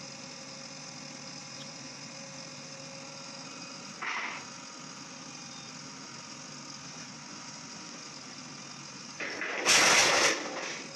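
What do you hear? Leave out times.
JCB backhoe loader's diesel engine running steadily while its backhoe arm lifts and lowers a load from a truck.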